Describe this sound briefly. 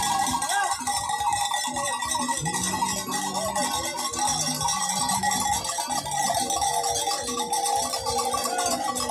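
Many metal bells clanking and jangling together without a break.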